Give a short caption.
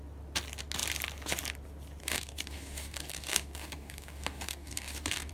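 A Norwegian Forest Cat biting and pawing at a printed packet, making the packaging crinkle and crackle in irregular bursts.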